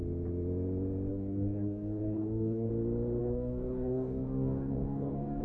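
Kawasaki Z900's inline-four engine pulling under steady throttle, its note climbing slowly as the bike gathers speed, after a brief dip right at the start.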